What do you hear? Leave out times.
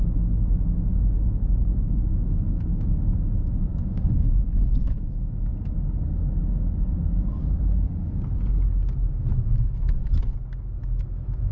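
Car driving, heard from inside the cabin.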